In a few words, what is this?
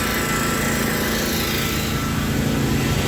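lawn mower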